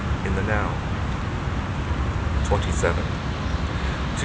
Montreal: Lachine Canal: Footbridge at Atwater - Lachine Canal: Footbridge at Atwater
Soundscape of Atwater bridge area with text about ecological history of the area read by Peter C. van Wyck.